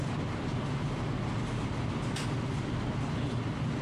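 A 1981 Suzuki GS650's inline four-cylinder engine idling steadily, with one sharp click about halfway through. The mechanic thinks one carburetor is flooding, so that cylinder is not firing as hard as it could.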